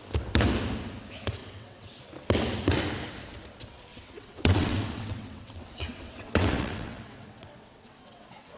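Mat breakfalls in aikido: bodies and slapping arms hitting the mats in sharp thuds, about six of them over the first seven seconds, each with a short echo in the hall.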